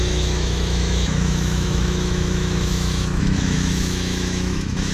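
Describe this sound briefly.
Pressure washer running with a foam cannon attached, a steady hiss of spraying foam over the machine's hum.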